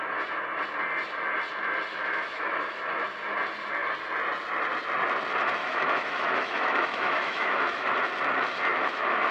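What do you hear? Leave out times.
Radio reception of an Emergency Alert System required weekly test coming through as heavy static and hiss.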